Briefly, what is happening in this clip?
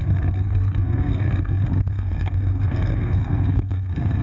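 Steady, loud low rumble of a bicycle riding over pavement, with wind and road vibration picked up by the seat-mounted GoPro Hero 2 camera.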